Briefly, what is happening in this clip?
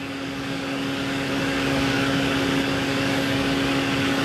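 Table saw with a dado blade running with a steady hum.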